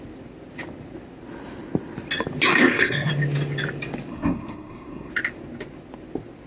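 Light clicks and clinks of metal on metal, with a louder scraping rattle about two seconds in, from a thin metal toy rod knocking and scraping against the wire bars of a cat cage.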